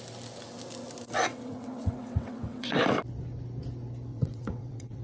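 A few light clicks and knocks of kitchen utensils on a plate, the loudest a short clatter about three seconds in, over a low steady hum.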